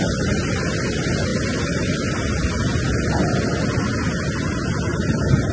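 Ocean surf washing along a sandy beach: a steady, deep rushing noise with no single crash standing out.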